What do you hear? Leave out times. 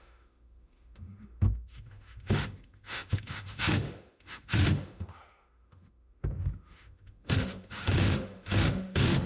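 Power drill-driver running in repeated short bursts, speeding up and slowing down, driving in the mounting screws of a garbage disposal's sink mount.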